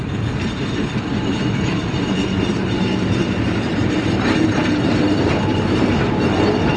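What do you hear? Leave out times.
Vintage Sydney electric freight tram (car 24s) running slowly along the track, its wheels clicking on the rails. The sound grows louder as the tram draws near.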